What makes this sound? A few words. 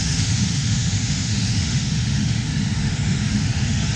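combine harvester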